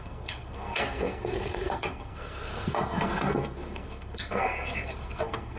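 A wooden spoon scraping across a large white serving dish and knocking against it and a bowl as leftover meat is scooped out, with about five sharp clinks spread through.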